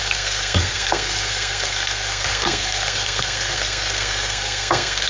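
Onion, peppers, tomato paste and halved cherry tomatoes sizzling steadily in butter and oil in a frying pan, with a handful of short sharp knocks from a knife cutting tomatoes on a plastic cutting board.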